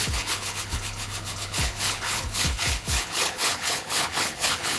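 Hand sanding of body filler on a car's quarter panel: a sanding block scraped back and forth in a steady rhythm of about two to three strokes a second.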